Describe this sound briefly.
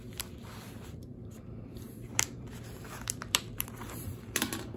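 Mail package being torn open by hand along its built-in tear strip: rustling and crinkling with scattered sharp clicks and crackles.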